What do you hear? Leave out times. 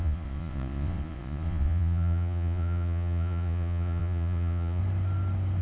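Heavy construction-machine diesel engine running with a deep steady drone.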